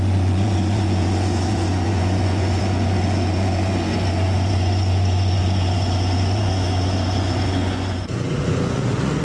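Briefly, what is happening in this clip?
Diesel engine of a loaded Hino 500 three-axle truck working hard up a steep climb, holding a steady low drone at constant revs.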